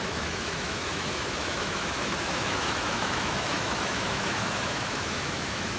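Stream water rushing over rocks: a steady, even rush of water.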